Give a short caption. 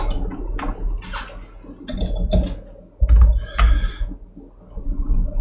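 Small tools and a metal reballing stencil handled on a workbench.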